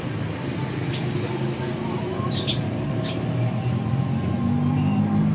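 Caged songbirds giving short, high chirps and whistles, scattered and a few at a time, over a steady low background rumble.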